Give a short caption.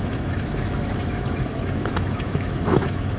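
Water sloshing and splashing at the side of a small boat in short, irregular bursts, over a steady low machine hum.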